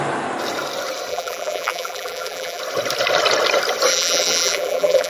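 Soft trickling, gurgling water with two sharp clicks, one about one and a half seconds in and one near the end.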